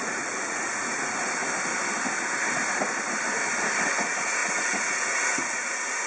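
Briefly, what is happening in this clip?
Steam locomotive hissing steadily as it vents steam beside the platform, a continuous loud rush of noise.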